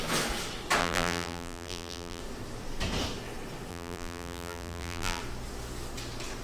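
Food-preparation handling noises in a restaurant kitchen: about five short bursts, spaced a second or two apart, over a steady low hum of kitchen equipment.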